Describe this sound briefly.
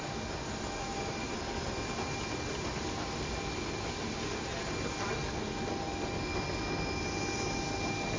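Soybean extrusion and screw oil-press line running steadily, with motor and screw machinery whining over a constant mechanical hiss.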